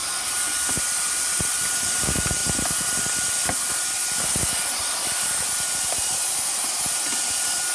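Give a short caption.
Cordless handheld vacuum cleaner with a brush attachment running steadily with a faint high whine, while the nozzle sucks up dust and debris from the plastic console and cup holders with scattered ticks and knocks.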